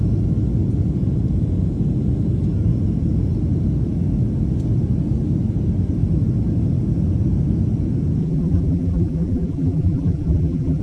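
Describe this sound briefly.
Cabin noise in a Boeing 737 airliner heard from a window seat beside the engine: a steady, loud, deep rumble of jet engine and airflow, with a faint steady whine above it, as the aircraft flies its landing approach.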